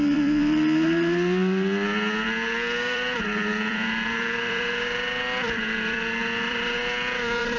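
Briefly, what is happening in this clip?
Yamaha YZF-R6 inline-four engine at high revs, heard from a camera on the bike.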